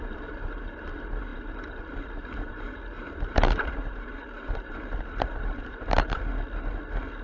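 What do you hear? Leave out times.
Bicycle rolling over pavement: a steady rumble of tyres and wind, with sharp knocks and rattles from bumps several times.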